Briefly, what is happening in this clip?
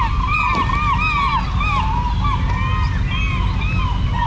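A flock of gulls calling.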